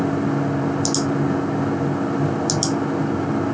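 Computer mouse clicked three times, about every second and a half, each a quick press-and-release pair of faint ticks, over a faint steady hum.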